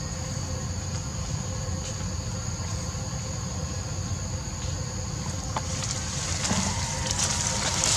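Steady high-pitched drone of insects in the forest, two even tones held throughout. From about five and a half seconds in, rustling and crackling of leaves and undergrowth builds up and grows louder near the end.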